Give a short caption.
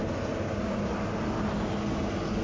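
Vögele SUPER 1900-3 tracked asphalt paver running steadily while laying asphalt, a continuous diesel drone with a steady low hum.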